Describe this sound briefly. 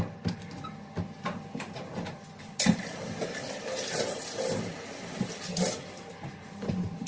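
Sponge and cloth wiping a glass-top gas hob and its tiled backsplash, with scattered knocks and clicks as things are moved about.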